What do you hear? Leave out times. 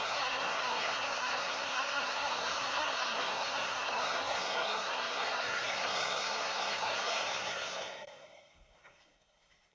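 Hand-held hair dryer blowing steadily over a wet watercolour painting to dry the paint.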